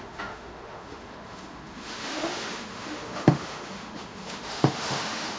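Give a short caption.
Large cardboard TV boxes being handled and shifted.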